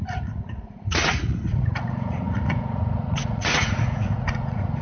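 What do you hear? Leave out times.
Pneumatic coil nail gun firing nails through roof tiles: about half a dozen sharp shots, several in quick pairs, over a steady low hum.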